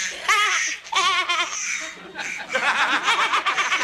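A woman laughing heartily in several bursts, the last one long and loud.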